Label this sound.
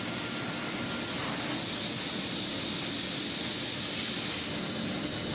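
panel saw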